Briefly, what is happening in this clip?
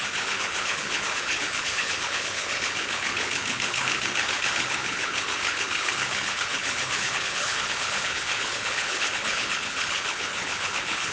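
Mamod SL2 live-steam locomotive running along the track pulling two wagons: a steady hiss of steam exhaust with fast, even chuffs.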